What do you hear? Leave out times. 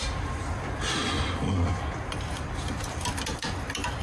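Scattered metallic clicks, knocks and scraping of hand tools working at a seized front brake caliper and rusted disc.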